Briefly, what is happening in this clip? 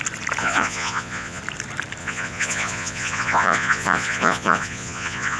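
Several white domestic ducks feeding noisily at a bowl of water and sweet corn.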